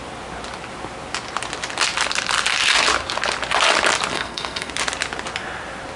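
Foil hockey card pack being opened by hand: the wrapper crinkles and tears in a flurry of crackles from about one and a half to four and a half seconds in, loudest around the middle.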